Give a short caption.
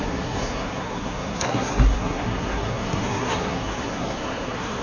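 Wind on the microphone and sea water lapping around a kayak, with a few dull low thumps.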